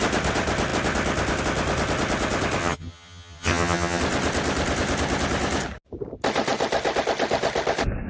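AK-pattern rifles firing long full-auto bursts: three sustained strings of rapid shots of two to three seconds each, broken by short gaps, then a duller-sounding burst near the end.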